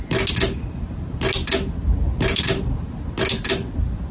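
Small 3D-printed flip-dot disc snapping over under its electromagnet, a short cluster of two or three sharp clicks about once a second, five times.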